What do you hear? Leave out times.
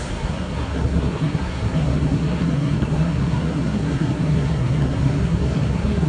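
Semi truck's diesel engine idling, a steady low hum heard inside the cab.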